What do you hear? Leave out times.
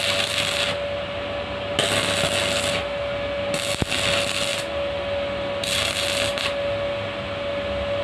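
Stick (arc) welding: the arc crackles and sizzles in irregular surges while a weld bead is laid.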